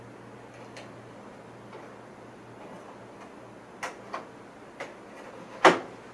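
Light clicks and knocks of an S-100 Z80 circuit card being handled and seated into the IMSAI 8080's card cage, a few faint ones spread out, then two sharper knocks near the end, the second the loudest.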